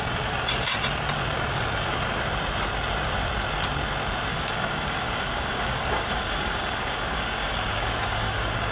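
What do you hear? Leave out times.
A steady background hum with a few short sharp clicks, light taps of metal on metal as the pierced brass lantern panel is handled and worked with a soldering iron.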